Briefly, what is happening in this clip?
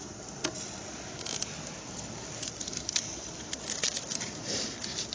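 Aluminium foil crinkling and crackling in the hands as it is peeled open around a potato baked in the coals.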